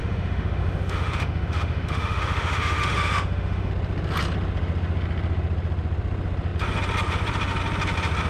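12 V 3000 lb electric winch on the front of an ATV paying out its rope in several bursts as its remote is pressed, the motor and gears whining each time. Underneath, the ATV's water-cooled 350 cc engine idles steadily.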